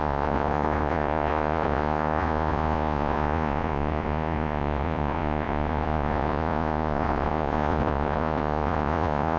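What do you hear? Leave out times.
City ambience of distant road traffic: a steady wash of noise that swells and eases slowly as vehicles pass.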